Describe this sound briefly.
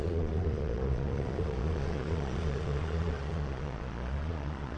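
Wind rumbling over the microphone of a camera on a moving bicycle, with tyre and road noise, a steady hum and the sound of city traffic.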